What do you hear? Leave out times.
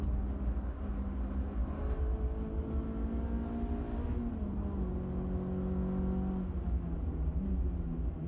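Renault Clio 182's 2.0-litre four-cylinder engine at race pace, heard from inside the cabin.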